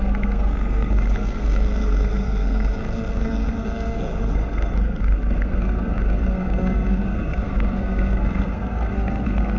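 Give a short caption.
In-cabin sound of a 2016 Ford Focus RS mk3, its 2.3-litre turbocharged four-cylinder pulling hard down a straight, the engine note climbing slowly over a heavy rumble of road and wind noise.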